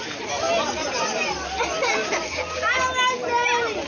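Outdoor chatter of voices, children among them, with one voice holding a long high call from about two and a half seconds in until near the end.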